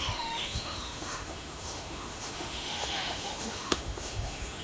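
Weaver birds chirping and chattering at their woven nests: many short, overlapping calls, with a brief fast trill about three seconds in. A single sharp click about four seconds in.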